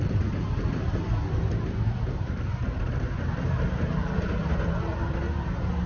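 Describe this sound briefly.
Road traffic: a steady low rumble of passing vehicles.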